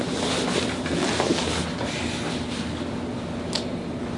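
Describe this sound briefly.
A person shifting and rolling over on a padded vinyl treatment table.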